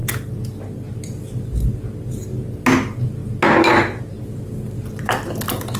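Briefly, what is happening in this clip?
A metal whisk and kitchen utensils clinking against a ceramic bowl: faint light clicks.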